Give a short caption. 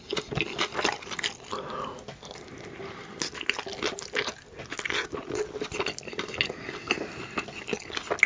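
A person biting into and chewing a large grilled burrito close to the microphone, the mouth sounds full of irregular small sharp crackles and clicks.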